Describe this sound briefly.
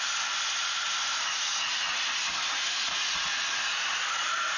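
Handheld plasma cutter cutting a 5/8-inch hole through steel plate.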